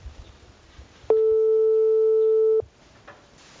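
A telephone ringback tone playing through a phone's speaker while an outgoing call rings: one steady tone lasting about a second and a half.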